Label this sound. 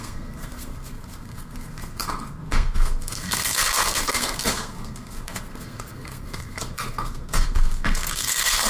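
card pack wrapper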